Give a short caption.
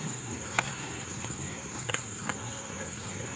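Crickets or similar insects trilling in a steady, high-pitched drone, with a few short knocks and clicks scattered through.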